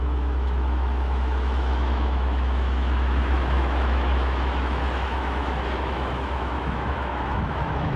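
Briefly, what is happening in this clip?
Road traffic on a city street.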